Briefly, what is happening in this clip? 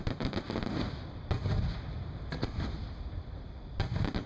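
Aerial fireworks display: shells bursting in a rapid, unbroken string of bangs.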